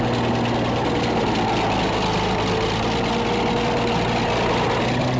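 Bulldozer's diesel engine running steadily at low revs, a deep even hum, while its operator works the control levers.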